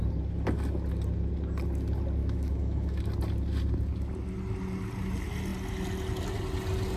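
A motor boat's engine running with a steady low rumble and hum. About four seconds in, the deep rumble eases and a higher hum takes over. There is a single sharp click about half a second in.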